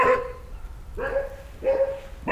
Nearby a historical mill a private garden with a dog run. The sound of four dogs welcoming a stranger until finally the owner calls them to be silent.
Enscherange, Rackesmillen, Hunde
Nahe einer historischen Mühle ein privater Garten mit frei laufenden Hunden. Das Geräusch von vier Hunden, die einen Fremden begrüßen, bis der Besitzer sie schließlich zur Ruhe ruft.
Enscherange, Rackes Millen, chiens
A proximité d’un moulin historique, un chien court dans un jardin privé. Le bruit de 4 chiens qui accueillent un étranger jusqu’à ce que leur propriétaire leur intime l’ordre de se taire.
Kiischpelt, Luxembourg, 13 September 2011